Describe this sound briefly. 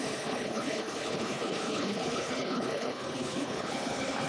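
Two-stroke gas string trimmer running at high speed, its engine pitch dipping and rising a few times as it cuts.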